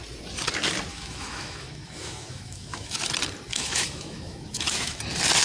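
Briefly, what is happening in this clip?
Grapevine leaves and canes rustling as they are handled and pulled, broken by a few sharp snips of hand pruning shears cutting the canes.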